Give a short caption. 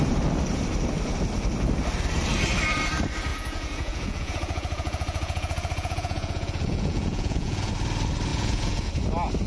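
Wind rushing over the microphone while riding on a motorbike, with the engine and road noise running steadily underneath.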